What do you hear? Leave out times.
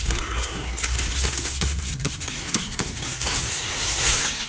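Thin plastic window tint film crinkling and crackling as it is handled and smoothed against the glass.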